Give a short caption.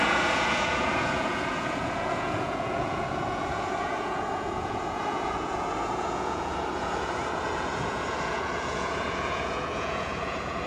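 Turbine engine of a radio-controlled scale L-39 Albatros jet making a low pass.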